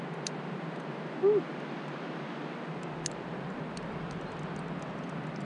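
Steady wind noise on the microphone, with two sharp metallic clicks of carabiners and climbing gear being handled, and a brief short vocal sound from a climber about one and a half seconds in.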